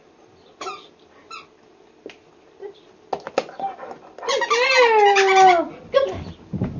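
A Rottweiler gives one long howl that falls in pitch and lasts over a second. It is the loudest sound here, and a few short squeaks and clicks come before it.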